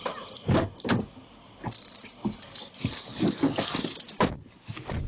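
Inside a car: a string of knocks and rattles, with a stretch of rustling hiss about one and a half seconds in that lasts until about five seconds.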